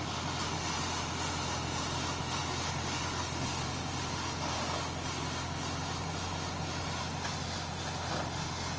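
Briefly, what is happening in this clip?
Mahindra 575 tractor's diesel engine running steadily at low speed, driving a tractor-mounted hydraulic rotary road-sweeper brush that scrubs the asphalt with a steady hiss.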